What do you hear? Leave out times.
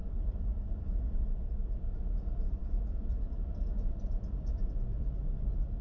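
Steady rumble of a car being driven, engine and road noise, with no sharp events.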